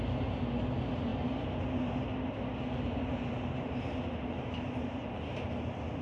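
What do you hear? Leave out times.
Inside a MAN Lion's City Efficient Hybrid city bus on the move: a steady hum from the drivetrain over road and tyre noise.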